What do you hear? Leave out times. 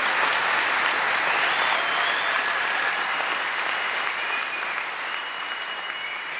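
Audience applauding, the clapping fading out gradually.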